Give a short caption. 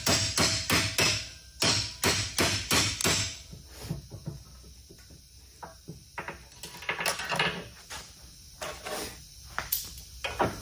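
Hammer blows on a hand-held tool set against the old wooden piece stuck in a rake's metal tang, clamped in a vise.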